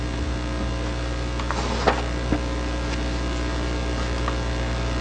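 Steady electrical mains hum in the recording, with a couple of faint clicks about two seconds in.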